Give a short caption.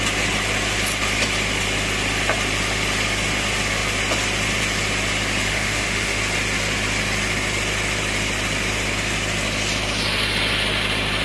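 Tractor engine running steadily under load as it drives a mobile sawmill, with the mill's moving parts adding hiss on top.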